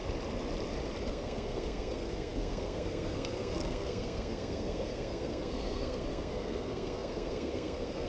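Shallow river water running steadily over rocks.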